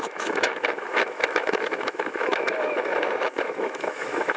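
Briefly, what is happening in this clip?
Blizzard wind rushing steadily, with many sharp crackles and pops as gusts buffet the microphone.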